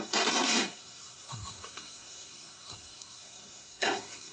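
A steel pan lid is set down with a short metal clatter and scrape about half a second in. Near the end a spatula scrapes in the kadai as stirring begins.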